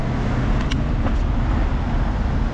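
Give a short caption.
Steady city street traffic noise heard from a moving bicycle: car engines and tyres on the road.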